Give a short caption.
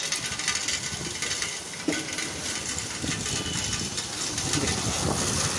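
Street noise on a market road with light traffic passing.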